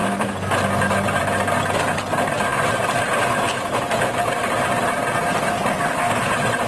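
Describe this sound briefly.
An engine running steadily.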